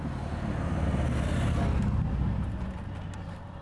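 Wind rushing over a handlebar-mounted camera microphone, with tyre noise from the e-bike rolling on asphalt, swelling to a peak about halfway through and easing off.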